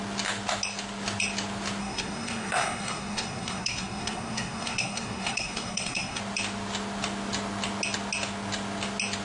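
Handheld Geiger counter clicking at irregular intervals, a few clicks a second, as it counts radiation from a uranium-glass cupboard handle. A faint steady hum lies underneath.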